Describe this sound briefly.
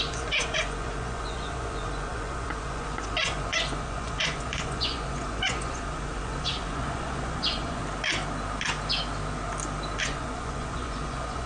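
House cat making short chirping calls, about a dozen brief calls scattered through, several coming in quick pairs.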